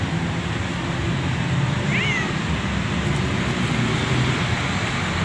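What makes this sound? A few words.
kitten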